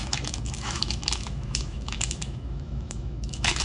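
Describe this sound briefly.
Foil wrapper of a Pokémon card booster pack crinkling and tearing as it is torn open by hand.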